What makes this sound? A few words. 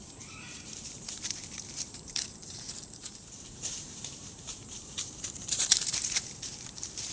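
leaf litter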